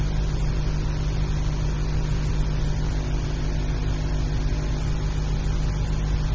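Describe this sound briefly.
Steady hiss with a low hum and no other events: the noise of a blank soundtrack on a silent film transfer.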